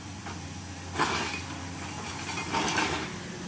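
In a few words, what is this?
excavator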